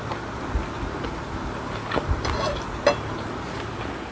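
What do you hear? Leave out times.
Close-miked chewing of fried dried fish and rice, with a few sharp crunches spread through it.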